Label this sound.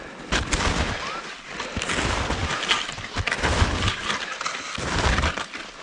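footsteps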